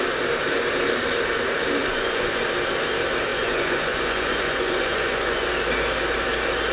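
Creality CR-10 3D printer running: a steady fan whir with faint high whines that rise and fall as its motors move.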